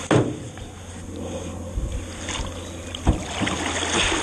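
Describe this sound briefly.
Canoe being paddled: paddle strokes in the water with several sharp knocks of the paddle against the canoe.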